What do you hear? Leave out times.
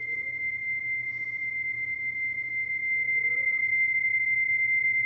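Steady high-pitched single tone of PSK31 digital-mode transmit audio while the Elecraft KX2 sends a reply, held unbroken throughout.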